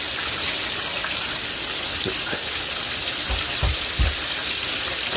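Breaded chicken-fried steaks shallow-frying in hot oil in a skillet, a steady sizzling hiss. A few soft low bumps come about two-thirds of the way through.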